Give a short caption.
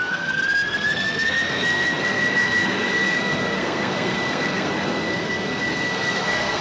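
Boeing 747-400 freighter's four jet engines spooling up to takeoff thrust.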